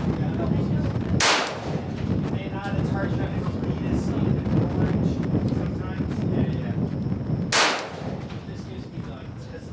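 Two rifle shots about six seconds apart, each a sharp crack with a short echo: an AR-15 firing .223 rounds. Steady low wind rumble on the microphone runs underneath.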